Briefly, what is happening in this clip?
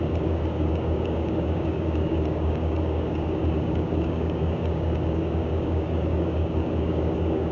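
A steady low mechanical hum with a constant drone, unchanging throughout.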